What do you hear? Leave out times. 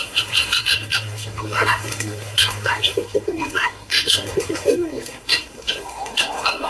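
Domestic pigeons cooing over and over, mixed with other short bird calls from a crowded aviary flock and scattered sharp clicks.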